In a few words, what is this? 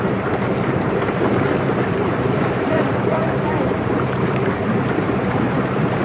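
boat engine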